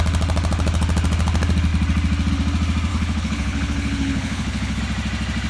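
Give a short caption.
2017 Suzuki King Quad 750 ATV's single-cylinder engine idling steadily.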